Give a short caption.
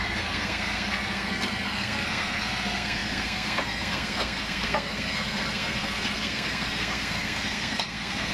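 Sawmill bandsaw running steadily, not cutting, while the log is set on its carriage, with a few short knocks as the log is handled.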